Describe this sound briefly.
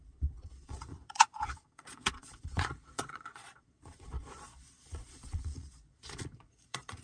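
Small objects being handled and set down: scattered clicks, light knocks and rustling, in two busy spells with quieter stretches between.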